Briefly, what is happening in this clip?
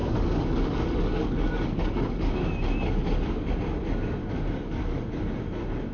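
San Francisco cable car on the Powell & Hyde line rolling past close by: a steady rumble and clatter of its wheels on the rails.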